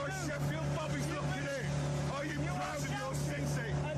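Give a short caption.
An engine drones steadily at a low, even pitch while a crowd of voices shouts and talks over it, no single speaker clear.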